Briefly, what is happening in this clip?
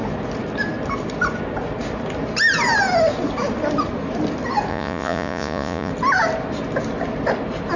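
A litter of three-week-old Australian Labradoodle puppies whimpering and squeaking in short, high yips scattered throughout.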